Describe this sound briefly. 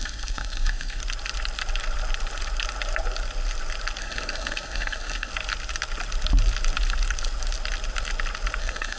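Surf surging and churning over a shallow reef, heard underwater through a GoPro Hero3 Black's sealed housing: a steady low rumble with scattered crackles and clicks from the aerated water.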